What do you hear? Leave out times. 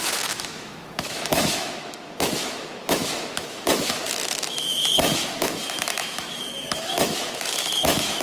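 Aerial fireworks going off in a series of sharp bangs, each with a short trailing crackle.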